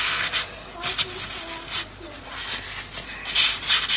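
Folded paper towel rubbing and dabbing over the freshly oiled surface of a Weber cast iron skillet, wiping off the excess oil before the pan goes into the oven to season. The soft papery strokes are loudest at the start and again near the end.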